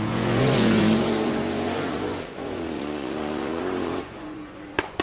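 Noble M600 Speedster's twin-turbo 4.4-litre V8 accelerating hard away, with a short break for a gear change about two and a half seconds in. Then the throttle lifts and three sharp exhaust bangs crack out in quick succession near the end, the pops that the uploader puts down to an anti-lag system.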